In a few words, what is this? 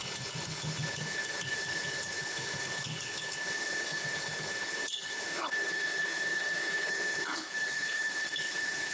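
hammer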